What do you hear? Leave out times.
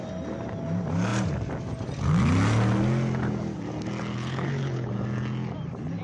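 Off-road race truck engine coming up the course and passing close at speed.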